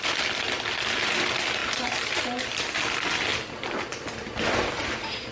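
Groceries being unpacked by hand: packaging and bags rustling and crinkling, with several sharp knocks as items are set down on a counter.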